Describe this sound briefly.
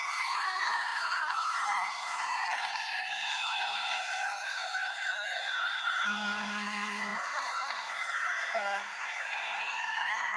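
Several fire apparatus sirens sound together as a funeral salute, in overlapping rising and falling wails broken by fast yelps. A low air horn joins in long blasts several times.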